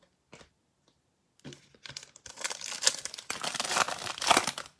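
Foil wrapper of a Donruss Optic basketball trading card pack being torn open and crinkled by hand, starting about one and a half seconds in and loudest near the end.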